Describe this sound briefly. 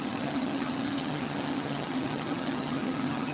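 Semi-automatic desktop pouch-cell stacking machine running: a steady mechanical hum with a low drone.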